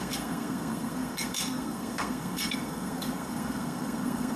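Utensils clinking against a small plate and a cooking pot as soup is spooned out for tasting: about six light clinks and taps in the first three seconds, over a steady low hum.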